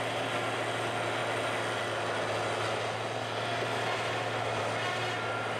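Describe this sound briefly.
Tigercat 718E wheeled feller buncher's diesel engine running steadily as the machine drives and turns.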